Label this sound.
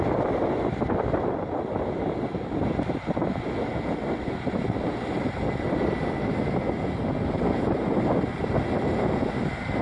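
tractor rotavator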